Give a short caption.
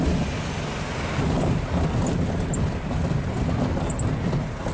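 Light single-engine propeller plane's piston engine running steadily, heard from inside the cockpit with a strong rush of air and propeller noise, its tone shifting slightly with small power changes on the approach.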